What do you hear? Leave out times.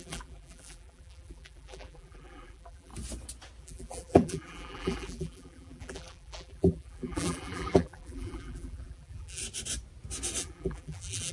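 Wide felt-tip permanent marker rubbed along the edges of a clamped stack of thin wooden planks, a quiet scratchy sound in short irregular strokes as the edges are inked black. A few light knocks from handling the plastic spring clamps and the plank stack are mixed in.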